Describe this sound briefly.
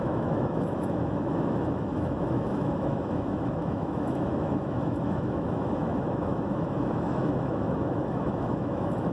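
A car driving at speed on an asphalt highway.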